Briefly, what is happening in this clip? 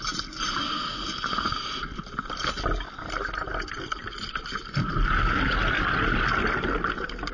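Scuba diver breathing through a regulator underwater.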